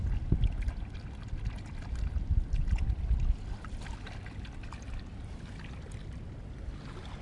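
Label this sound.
wind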